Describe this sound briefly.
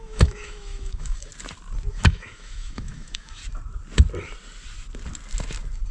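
Pickaxe striking stony soil.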